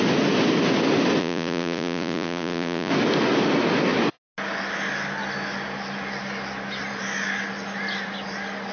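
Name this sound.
train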